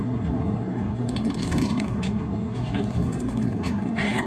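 Lemon juice squishing and dripping from a lemon half squeezed in a handheld citrus press into a glass bowl, with small scattered clicks, and a louder cluster of clicks near the end.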